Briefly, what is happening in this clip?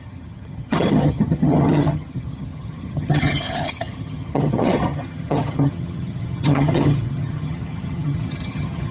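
Irregular metallic clinks and knocks of automatic transmission internals, a 4L60E's clutch drum, plates and small parts, being pulled from the aluminium case and set down on a metal bench.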